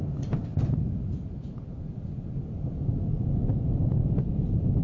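Deep, continuous rumble of a rocket's fuel exploding and burning after it crashes nose-first into the ground, with a few sharp cracks scattered through it.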